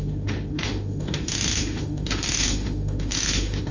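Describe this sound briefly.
Ratchet-type torque wrench working the conrod nuts of a Holden 253 V8.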